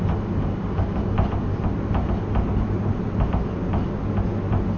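Marker pen tapping and scratching on a whiteboard as numbers are written, in short irregular clicks about two a second, over a faint steady low hum.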